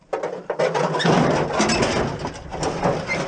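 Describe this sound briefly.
Lengths of metal gutter clattering and scraping against each other and the van's cargo floor as they are shoved into the back of a minivan. A few light knocks come first.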